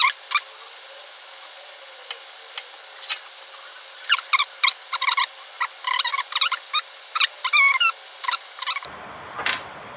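Handling noise from assembling a plastic camera bracket: irregular small clicks and scrapes of plastic parts being worked together, with a few short squeaks of plastic rubbing on plastic.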